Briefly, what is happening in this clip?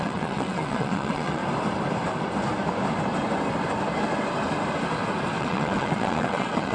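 Freight train wagons, open gondolas and a tank car, rolling past on the rails: a loud, steady noise of wheels on track.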